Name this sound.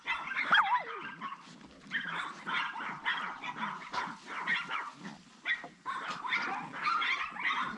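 dog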